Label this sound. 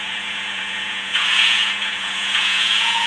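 model train sound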